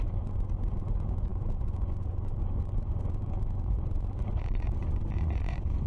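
Car on the move, recorded from inside: a steady, loud, low rumble of engine and road noise.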